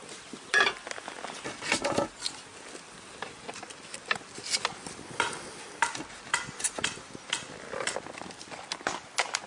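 Wood campfire crackling, with irregular sharp snaps and pops; one louder knock about half a second in.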